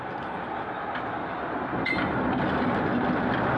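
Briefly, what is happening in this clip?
Class 47 diesel locomotive hauling coaches past close by, its running sound growing louder as it draws level.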